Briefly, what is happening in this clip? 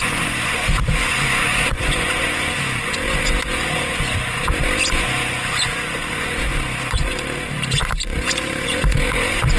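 Dirt bike engine running and revving with the ride, heard from a helmet-mounted camera with wind noise over the microphone.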